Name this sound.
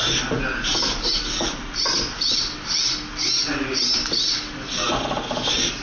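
gimbal motor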